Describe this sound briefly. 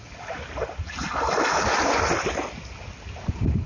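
Small waves breaking on a beach, each washing in and drawing back as a rising and fading hiss.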